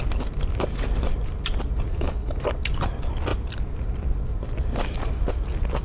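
Close-up crunchy chewing of a raw vegetable salad of lettuce, cucumber, radish and leafy greens, heard through a clip-on microphone as many small, irregular crunches.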